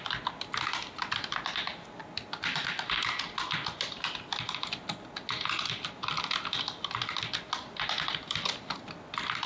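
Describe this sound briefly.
Fast continuous typing on a Redragon HORUS K618 ultra-slim low-profile mechanical keyboard, a dense stream of key clicks.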